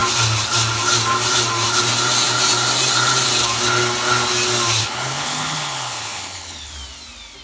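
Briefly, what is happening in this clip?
Parkside PGS 500 A1 electric die grinder running a wire cup brush against steel, scrubbing welding slag off a weld with a steady motor hum and harsh scratching.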